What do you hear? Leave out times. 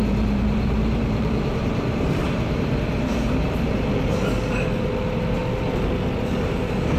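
Van Hool NewA330 city bus heard from inside the passenger cabin while driving: a steady low rumble of engine, drivetrain and road.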